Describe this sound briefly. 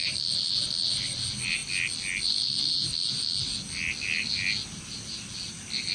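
Frog chorus: several frogs give repeated pulsed, rattling calls that overlap, some higher and some lower, over a steady high-pitched insect drone.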